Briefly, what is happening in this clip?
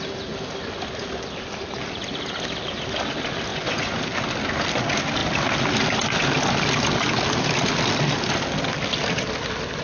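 Mountain bikes rattling over a cobbled track as a group of riders passes close.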